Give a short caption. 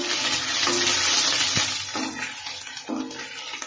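Ginger and whole spices frying in hot oil in a stainless steel kadhai, sizzling, while a wooden spatula stirs and scrapes the pan.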